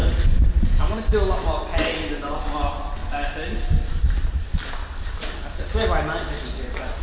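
Footsteps crunching on the gravel floor of a brick railway tunnel as people walk through it, with indistinct voices talking.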